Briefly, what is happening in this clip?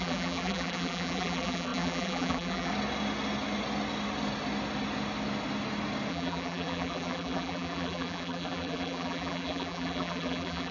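Mecca Turn 460x1000 engine lathe running under power, its headstock and feed gearing turning the lead screw to drive the carriage along the bed.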